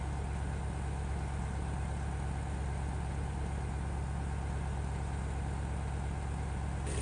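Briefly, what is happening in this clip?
The engine of the Strizh-7 passenger boat running steadily under way, a loud, constant low drone.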